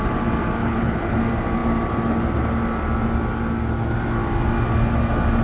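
1992 Rheem Classic X air conditioner condensing unit running steadily: compressor hum with the condenser fan's even rush of air.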